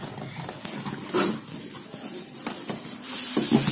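Cardboard box and a styrofoam packing box being handled during unboxing: scattered rustles and scrapes. About three and a half seconds in there is a louder, hissing scrape as the cardboard box is slid off the foam box.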